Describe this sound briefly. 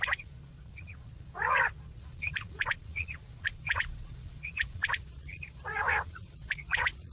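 Quail calling over and over: short sharp notes in quick groups of two or three.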